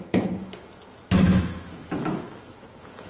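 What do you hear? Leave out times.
Carpet knee kicker being bumped to stretch loose carpet onto the tack strip.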